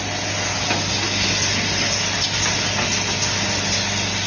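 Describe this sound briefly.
Automated switch-part assembly machine running: a steady low hum under a haze of hiss, with scattered small clicks and clacks from its pneumatic cylinders and parts.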